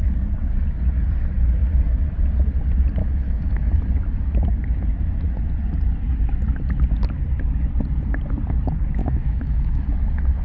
Utena, Lithuania, tiny ice drone
I have alreadyrecorded on this spot several times. But now there's newly built road above and some large pipe under it. The stinky waters flows through it and forms kind of little waterfall covered with ice. I placed a pair contact mics on this tiny ice...